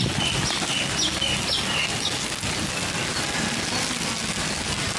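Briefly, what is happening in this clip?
Idlis and onion-tomato masala sizzling steadily on a hot dosa tawa, with metal spatulas scraping and knocking on the griddle as they are turned.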